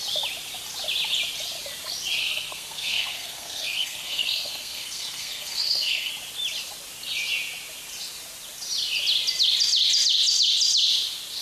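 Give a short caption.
Spatula scraping through thick curry masala in a nonstick pan.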